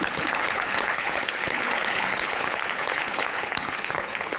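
Large audience applauding: a dense patter of many hands clapping, dying down near the end.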